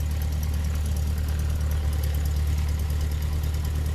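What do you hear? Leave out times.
Cessna 150L's four-cylinder Continental O-200 engine idling steadily just after a good start, heard inside the cabin as a loud, even low drone.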